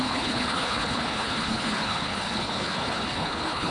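Berlin S-Bahn electric train pulling away along the platform, a humming tone falling in pitch and fading over its running noise on the rails as it recedes.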